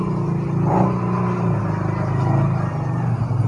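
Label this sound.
rooster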